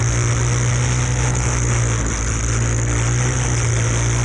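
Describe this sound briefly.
Two-stroke Arctic Cat snowmobile engine running at a steady speed while riding over snow, with a steady high hiss over the engine note.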